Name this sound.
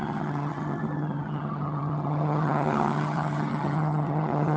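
fire engine siren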